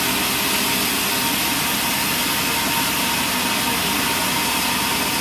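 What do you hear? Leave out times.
Large stationary band sawmill running steadily while boards are sawn, a constant mechanical noise with a steady high whine.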